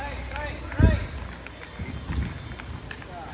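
Background voices of people talking and calling over a steady low rumble, with a loud, short low thump about a second in and a weaker one a second later.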